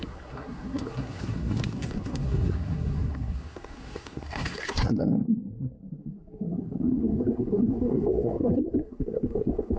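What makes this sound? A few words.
underwater water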